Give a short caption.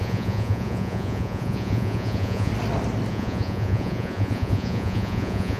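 A steady low engine drone under an even rushing noise.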